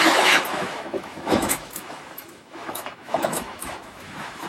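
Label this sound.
jacket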